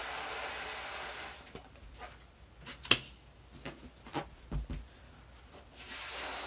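A person blowing hard into a balloon, two long forceful breaths about five seconds apart. In between come the short rubs and squeaks of the balloon's neck being stretched and knotted, with one sharp click about two and a half seconds in.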